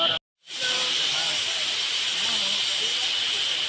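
Steady high-pitched drone of cicadas in dry forest, like a continuous hiss, with faint distant voices beneath it; all sound cuts out for a moment about half a second in.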